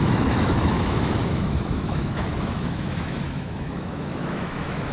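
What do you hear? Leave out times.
Ocean surf breaking and washing up a sandy beach, swelling and easing in slow surges.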